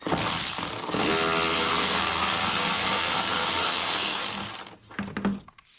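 Cordless electric ratchet spinning out a 10 mm headlight mounting bolt, its motor running for about four and a half seconds before stopping. A couple of short bursts follow near the end.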